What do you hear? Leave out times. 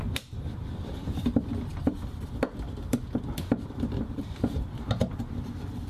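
Small plastic clicks and taps, scattered throughout, as a toilet's circuit board and its plastic control-panel housing are handled and fitted together.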